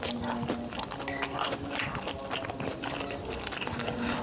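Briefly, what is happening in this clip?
Close-up eating sounds: chewing, and a metal spoon clinking and scraping in a glass bowl of soupy vegetable curry. There are scattered small clicks.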